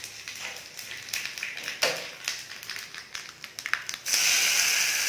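A tempering of mustard seeds, urad dal, cumin and curry leaves crackling and popping in hot oil in a small tadka pan. About two-thirds of the way in, a loud steady sizzle starts as the hot oil and spices are poured onto the ginger chutney.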